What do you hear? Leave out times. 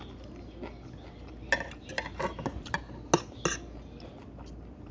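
Eating utensils clinking against dishes.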